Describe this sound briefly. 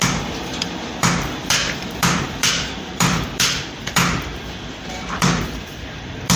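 Hand hammer striking a red-hot steel bolt held in tongs on a small block anvil.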